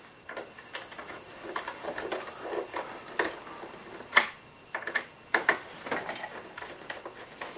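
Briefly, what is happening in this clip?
Small screwdriver turning a screw into the plastic hull of a 1/16 scale RC tank model, with irregular light clicks and scrapes of plastic.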